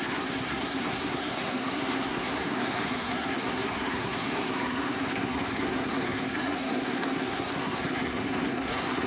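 Engine-driven circular saw bench running steadily with a constant hum and a fine even beat while a wooden plank is ripped lengthwise into boards.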